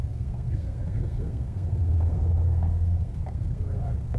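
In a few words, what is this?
engine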